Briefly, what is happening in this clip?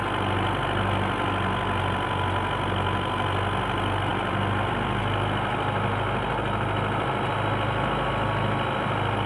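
Belarus 510 tractor's diesel engine running steadily, driving a wheat thresher through its PTO shaft. A steady high whine rides over a low drone that throbs slowly and regularly.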